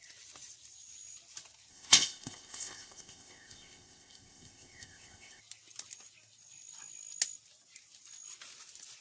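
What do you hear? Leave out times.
Sharp snaps and knocks of dry sticks being handled, broken and laid onto a small smouldering wood fire. They come singly at irregular intervals, about seven in all.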